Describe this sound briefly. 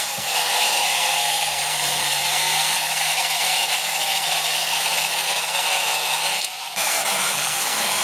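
Tin toy police motorcycle's drive mechanism running with a continuous mechanical whirr and rattle, a wavering tone riding on it.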